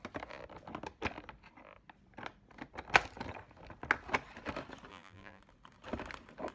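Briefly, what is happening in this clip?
Scissors snipping and plastic toy packaging crinkling as parts are cut free.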